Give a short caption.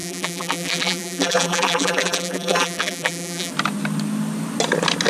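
Cooked mussel shells clicking and clattering against each other, the steel pot and the plate as they are lifted out of the pot and served, in quick irregular clicks throughout.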